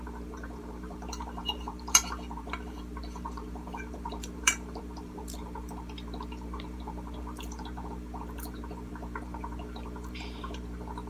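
Aquarium air pump humming steadily, with bubbles gurgling in the tank water. About two and four seconds in, a metal fork clinks sharply twice on a ceramic plate.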